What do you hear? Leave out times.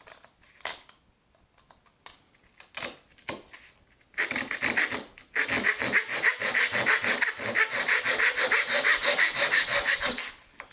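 Japanese-style pull saw cutting across a small strip of wood in quick, short rasping strokes, in three long runs with pauses and a few knocks between them.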